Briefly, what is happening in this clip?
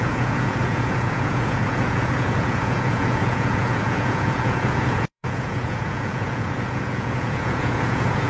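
Dump truck's diesel engine running steadily.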